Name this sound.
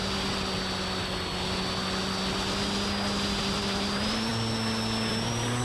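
model airplane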